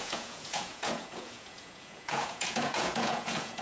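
A few scattered knocks, then a rapid flurry of about half a dozen sharp knocks and thumps a little over two seconds in.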